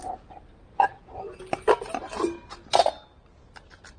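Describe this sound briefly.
Metal camping cookware clinking and clattering in short, irregular knocks as it is handled and set up.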